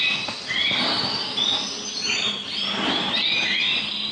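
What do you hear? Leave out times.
Small cage birds chirping: short, high twittering calls that come again and again.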